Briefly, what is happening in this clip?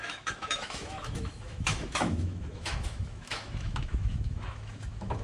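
Scattered metallic clicks and knocks of firearms being handled at a loading table, with voices in the background.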